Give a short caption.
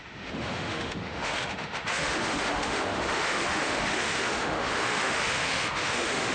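Wind buffeting a helmet camera's microphone during a downhill ski run, with skis hissing and scraping over hard, tracked snow. The noise is loud and dense and thins briefly now and then.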